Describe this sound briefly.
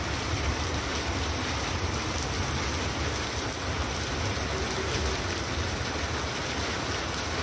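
A hail storm: hail and rain falling steadily, many small ticks over an even rush, with a low rumble underneath.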